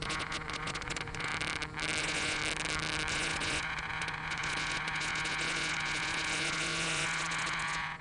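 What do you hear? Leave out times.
Electric motor and propeller of a Flyzone Cessna 182 RC model plane, heard from an onboard camera.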